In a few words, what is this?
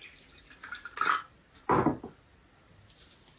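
pouring water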